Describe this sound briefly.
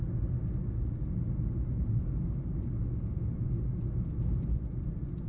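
Car driving on the road: a steady low rumble of engine and tyres.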